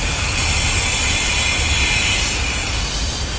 Soundscapes > Urban
Tirana Residential amb1
A quiet morning in a residential street in Tirana, Albania. Schoolyard in the background, a neighbour using a grinder nearby, some cars. 2 x Micbooster EM272 mics in AB stereo (+/- 80cm)
albania, ambiance, ambience, city, field-recording, grinder, schoolyard, Shqiptar, tirana, urban